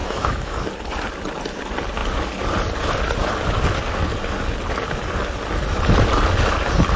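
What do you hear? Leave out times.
Wind buffeting the microphone of a camera riding along on a mountain bike over a dirt road, with the rumble and rattle of the tyres and bike on the rough surface.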